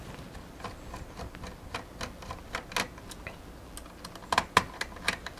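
Small Phillips screwdriver turning out the bottom-case screws of an HP Chromebox, making faint, irregular metallic clicks and ticks. A few louder clicks come close together about four and a half seconds in.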